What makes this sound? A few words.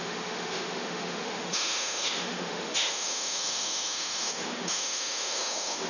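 airbrush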